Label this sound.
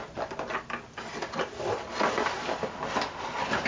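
plastic packaging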